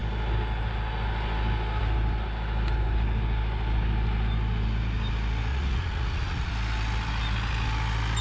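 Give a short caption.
Preet 6049 Agritrac tractor's diesel engine running steadily under load while it pulls a 9x9 harrow through tilled soil.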